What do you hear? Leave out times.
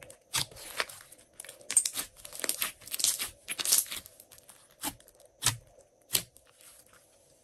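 Hands pressing, poking and stretching glossy slime, squeezing out trapped air in an irregular run of sharp wet clicks, pops and short crackles, coming in bunches with quieter gaps.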